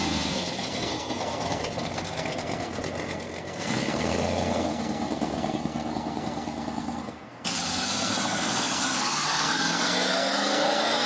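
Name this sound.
car engine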